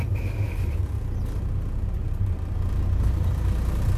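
Class A truck's diesel engine running steadily, heard from inside the cab while driving, as a continuous low rumble. A thin high whine sounds briefly in the first second.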